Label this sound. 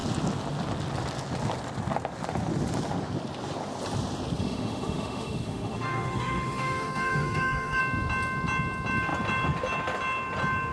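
crossing bell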